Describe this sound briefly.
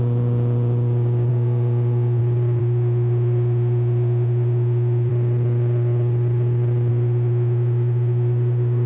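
Airliner engines at takeoff power, heard from inside the cabin during the takeoff roll and climb-out: a loud, steady drone with a deep hum.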